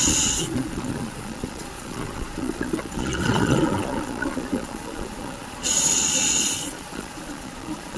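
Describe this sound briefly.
Scuba diver breathing through a regulator, heard from inside the camera's underwater housing.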